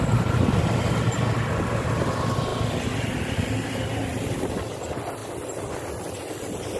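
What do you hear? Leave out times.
Motor vehicle engine droning steadily under road and wind noise.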